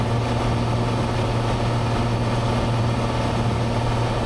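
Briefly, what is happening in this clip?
Cessna 182's engine and propeller droning steadily in flight, heard inside the cabin, with a constant low hum and no change in pitch or level.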